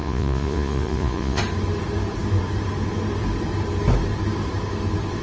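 Steady low roar of a commercial gas wok range and kitchen ventilation running. Two sharp clinks come through it, the louder about one and a half seconds in and a softer one a few seconds later.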